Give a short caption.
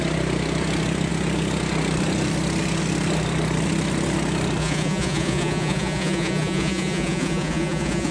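ATV engine running steadily under a constant hiss.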